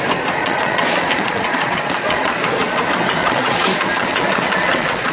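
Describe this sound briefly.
Small model live steam engines running on a display table: a steady, rapid mechanical clatter and ticking of pistons and valve gear.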